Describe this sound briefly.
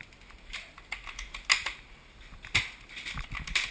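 Irregular sharp clicks and knocks of airsoft gunfire around a small plywood building.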